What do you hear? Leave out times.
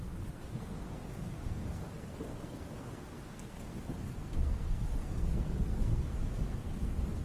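Thunderstorm: steady rain under low rolling thunder.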